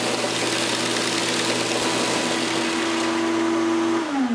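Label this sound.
belt sander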